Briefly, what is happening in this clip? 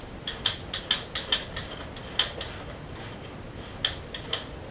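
Plastic silencer being twisted onto the barrel of a Double Eagle M41K1 airsoft rifle.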